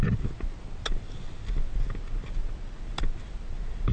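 Ice axes being driven into firm snow during a steep climb: about five crunching strikes, the loudest at the start and near the end, over a steady low rumble.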